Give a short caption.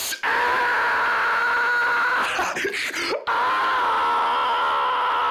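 A person's voice in a wobbling, sliding cry.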